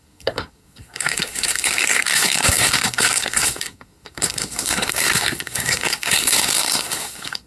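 Thin clear plastic bag crinkling and rustling as a pink plastic figure base is handled and pulled out of it, in two stretches of a few seconds with a short break between.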